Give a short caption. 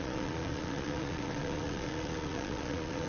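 A belt sander running steadily, a low machine hum with a noisy sanding hiss, as the rim of a bent cedar-wood cup is held against the belt.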